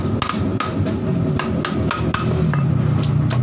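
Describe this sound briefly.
Hand socket ratchet clicking rapidly and evenly as the bolts of a Honda Beat FI scooter's CVT cover are undone.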